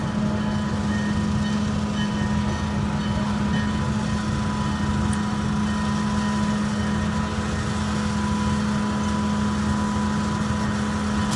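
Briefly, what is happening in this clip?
Diesel engines running steadily: a self-propelled track maintenance machine rolling slowly along the rails, with an Alco S1 switcher locomotive idling behind it, giving an even low drone.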